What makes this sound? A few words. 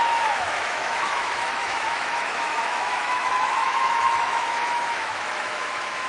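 audience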